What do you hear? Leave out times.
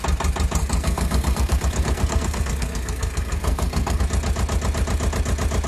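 Engine idling with a fast, even chugging rhythm.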